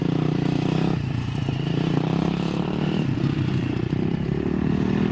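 Dirt bike engines running as a rider pulls away on a small dirt bike, with a second bike circling farther off.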